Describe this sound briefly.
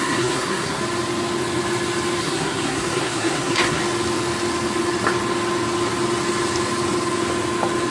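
A spatula scraping and clicking against a frying pan while sausage, egg and cabbage are stirred, with scattered sharp taps over a steady machine hum.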